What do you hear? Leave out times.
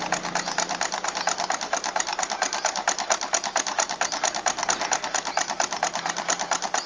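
Homemade Stirling engine, with an aluminium soft-drink-can displacer, running: its crank and linkage tick in a fast, steady rhythm.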